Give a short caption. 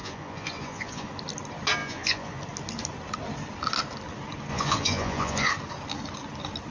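Crunching and chewing of dry white clay lumps.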